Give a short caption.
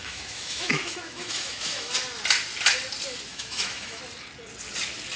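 Homemade pole-mounted Tramontina shears, worked by a pull rope, snapping shut on tree branches: a dozen or so sharp metal clicks at irregular intervals.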